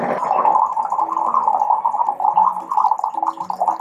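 Hot water pouring from a Toshiba TWP-TSR75SHK reverse-osmosis countertop water dispenser into a glass, with a steady gurgling from the machine as it filters water.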